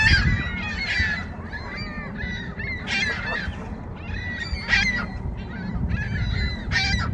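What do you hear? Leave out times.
A flock of Canada geese honking, many calls overlapping without a break.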